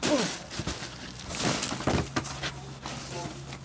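Scuffing and rustling as plastic-wrapped packages are handled in a wooden truck bed, with two short bursts about a third of a second and nearly two seconds in. A brief voice-like sound comes right at the start, and a faint low hum comes in about halfway.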